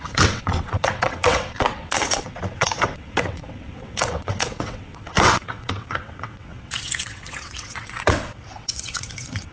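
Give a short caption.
Plastic and silicone ice cube trays being handled and set down on a counter, with liquid poured from a bottle and from a glass into the tray cells. There is a string of sharp taps and knocks, with splashing and trickling between them.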